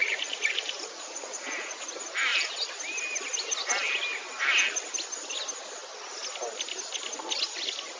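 Small birds chirping and twittering in quick runs of high notes, with a thin, high steady whine underneath.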